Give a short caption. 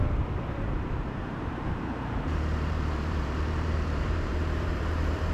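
A 125 cc scooter underway, its engine running steadily under a constant rush of wind and road noise.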